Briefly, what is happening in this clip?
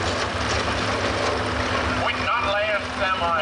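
Diesel engine of a Peterbilt semi truck running under heavy load as it pulls a weight-transfer sled, a steady low drone throughout.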